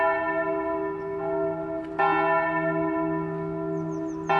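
A church bell tolling: three strokes about two seconds apart, each one ringing on and slowly fading into the next over a steady low hum.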